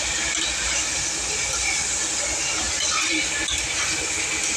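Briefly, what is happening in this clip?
Chicken adobo sizzling steadily in a stainless steel pan.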